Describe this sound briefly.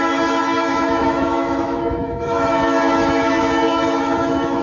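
Diesel locomotive air horn of DMIR SD-9 814, blowing long blasts for a grade crossing.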